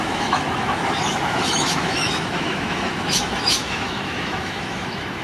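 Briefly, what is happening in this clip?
K class 2-8-0 steam locomotive K190 and its heritage carriages running along the track, a steady rumble of wheels and exhaust that fades as the train draws away.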